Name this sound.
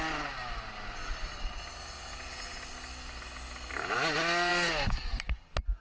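dirt bike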